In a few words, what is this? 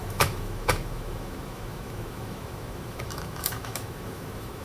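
screwdriver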